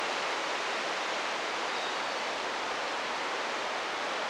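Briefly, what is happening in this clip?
Steady rustle of wind through the forest leaves.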